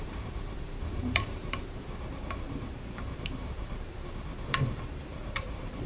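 A handful of faint, sharp clicks at uneven intervals over low background room noise, the loudest about a second in and another with a soft thud about four and a half seconds in.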